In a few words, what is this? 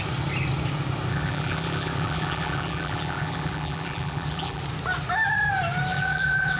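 rooster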